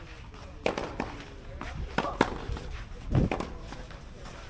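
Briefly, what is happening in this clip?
Footsteps on a paved walkway mixed with the sharp pops of tennis balls being struck on nearby clay courts, irregular and scattered throughout, with voices in the background.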